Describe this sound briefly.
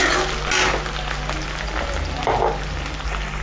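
Onions, green chillies and peas frying in oil in a metal kadhai, a light sizzle under a spatula stirring and scraping the mix. A few sharp knocks of the spatula against the pan.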